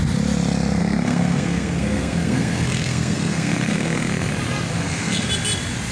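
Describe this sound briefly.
Road traffic.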